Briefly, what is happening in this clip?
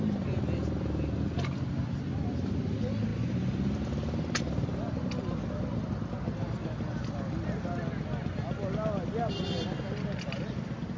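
Street traffic: vehicle engines running on the road.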